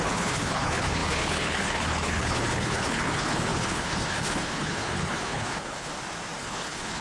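Road traffic noise: a steady hiss and low rumble of passing vehicles, dropping somewhat in level about six seconds in.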